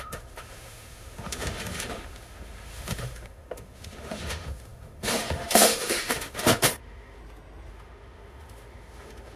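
Gear being shifted around in an SUV's back seat: plastic cases and bins knocking and scraping, loudest in a cluster of sharp knocks about five to six and a half seconds in, over a low steady rumble.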